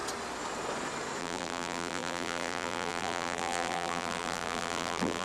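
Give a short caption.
City bus running through traffic: a steady mix of engine and road noise.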